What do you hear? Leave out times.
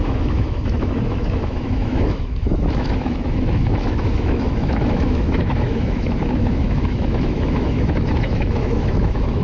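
Full-suspension enduro mountain bike riding down a dirt trail: steady rolling and rattling of tyres and bike.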